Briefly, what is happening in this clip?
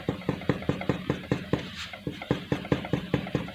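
Pencil shading on drawing paper.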